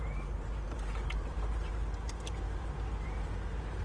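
Steady low motor rumble, such as a nearby engine, with a few faint clicks and two short rising chirps.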